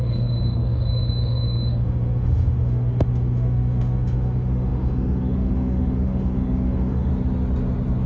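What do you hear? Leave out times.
Volvo B7RLE bus's rear-mounted six-cylinder diesel engine running under way, heard inside the passenger cabin along with road and tyre noise.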